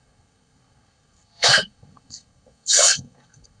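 A young woman coughing twice, the first cough about one and a half seconds in and the second about a second and a quarter later; she is unwell with a fever.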